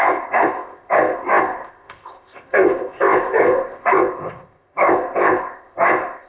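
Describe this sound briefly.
A Doberman barking loudly and over and over, in quick runs of two to four sharp barks, with short pauses between them. It is barking at a ball on command while holding position at its handler's leg.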